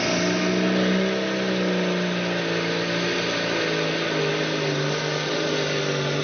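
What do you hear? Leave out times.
Case IH pulling tractor's engine running at full throttle under load while it drags a weight-transfer sled.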